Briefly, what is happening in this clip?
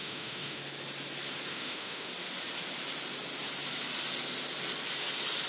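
CNC laser cutter cutting a sheet-metal grill, its cutting head giving a steady high hiss over a faint low hum. The hiss grows slowly louder.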